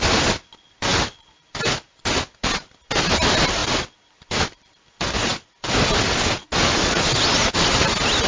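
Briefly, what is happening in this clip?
Electric angle grinder grinding a fiberglass sailboat hull, the audio sped up so it comes across as a harsh, even hiss. It runs in about a dozen short bursts with dead silence between them.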